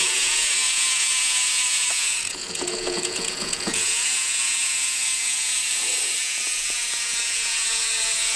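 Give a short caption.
Mountain bike rear freehub ratcheting as the wheel freewheels: the pawls click so fast that they merge into a steady high buzz.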